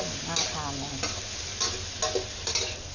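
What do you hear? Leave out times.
Crispy pork belly sizzling in oil in a wok.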